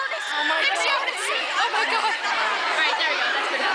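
Several people chattering and talking over one another close to the microphone, many voices overlapping at once.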